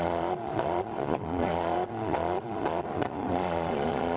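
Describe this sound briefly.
Dodge Ram pickup's V8 running through open headers and stacks, heard from inside the cab. It revs up and falls back again and again.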